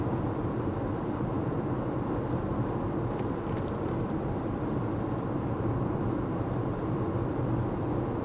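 Steady road and engine noise of a car driving at highway speed, heard inside the cabin as a low rumble. A few faint ticks come about two and a half to three and a half seconds in.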